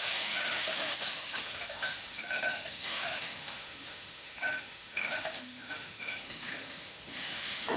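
Ground chili, shallot, garlic and shrimp-paste spice paste sizzling in hot cooking oil in an aluminium wok, loudest right at the start as it hits the oil and then settling to a steady sizzle. A metal spatula scrapes the paste off a stone mortar and clinks against the wok, with a sharp clink near the end.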